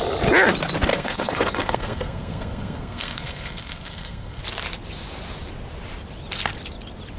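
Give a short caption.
A dog barking, a run of about eight short barks.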